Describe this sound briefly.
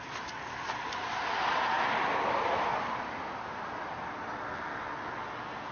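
A car driving past.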